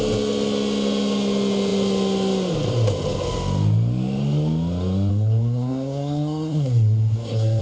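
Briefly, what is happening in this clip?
2016 Triumph Speed Triple's 1050 cc inline three-cylinder engine revving on a dyno, rising in pitch and dropping back several times.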